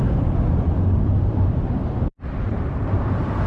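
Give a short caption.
Steady road-traffic noise of cars and other vehicles going by.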